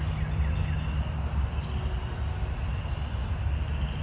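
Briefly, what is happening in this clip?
Outdoor woodland ambience: a steady low rumble, with a faint chorus of high chirping calls repeating in the background.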